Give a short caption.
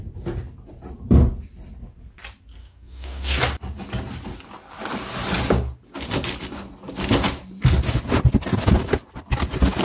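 Cardboard box and packaging being handled: irregular knocks, scrapes and clicks from the box flaps and inserts, with the plastic wrap rustling as the truck is lifted out.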